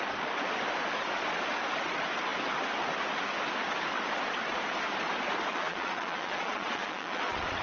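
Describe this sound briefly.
Heavy rain pouring down, rising and falling.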